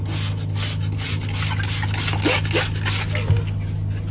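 Quick hissy swishes, about four or five a second, from window film being wetted with a trigger spray bottle and rubbed flat onto the glass, over a steady low hum.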